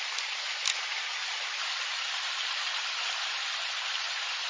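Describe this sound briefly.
Steady outdoor hiss, like rain or running water, that jumps up and down in level several times at cuts.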